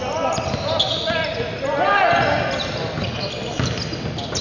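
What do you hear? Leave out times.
Basketball game in a large echoing gym: a ball bouncing on the hardwood floor, shoes squeaking and players' voices calling out.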